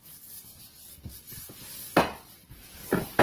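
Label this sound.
cloth rubbing wood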